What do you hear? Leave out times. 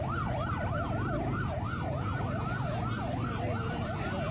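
Police vehicle siren on a fast yelp.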